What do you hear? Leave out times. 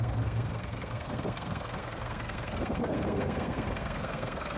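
Mitsubishi Canter truck's engine idling steadily.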